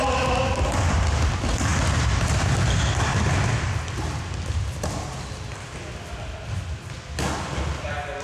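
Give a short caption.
Basketball game play in a sports hall: the ball bouncing on the court floor and players' running footsteps, with short shouts from players now and then.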